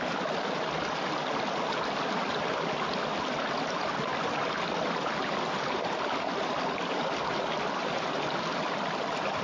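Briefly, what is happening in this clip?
A small rocky stream running over stones and low rock steps: a steady, even rush of water.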